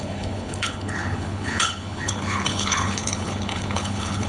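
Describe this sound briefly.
Kitchen utensils clinking and knocking against dishes while bread pudding layers are assembled: about ten sharp clicks, scattered unevenly.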